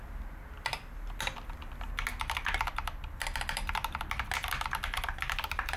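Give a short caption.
Fast typing on an Idobao ID80 mechanical keyboard fitted with Krytox 205g0-lubed Turquoise Tealio 65g linear switches and SA-profile ABS keycaps: a dense, irregular clatter of keystrokes.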